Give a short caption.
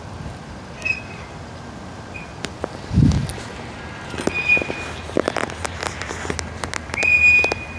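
Phone handling noise.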